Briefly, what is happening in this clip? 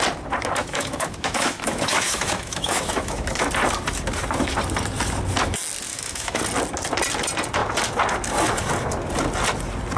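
Thin plastic diffuser and reflector sheets from an LG 47LN5400 LED TV's backlight being peeled up and handled, crinkling and crackling irregularly.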